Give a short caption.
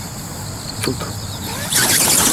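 Robot owl ornithopter's geared brushless motor and flapping wings, a fast, even buzzing whir.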